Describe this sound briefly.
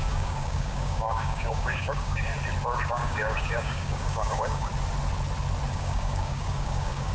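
Muffled, indistinct voices in the background over a steady low hum.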